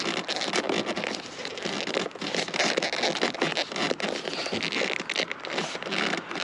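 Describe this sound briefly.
A Perspex roll-bar wind-deflector insert being pressed and worked by hand into the plastic surround of a Mercedes SLK roll bar: dense, irregular crackling and scraping of plastic edge against trim.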